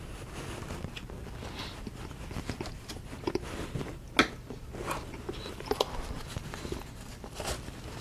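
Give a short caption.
Close-miked chewing and biting of food, with frequent short wet mouth clicks.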